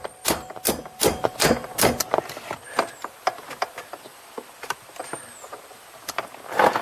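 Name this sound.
hammer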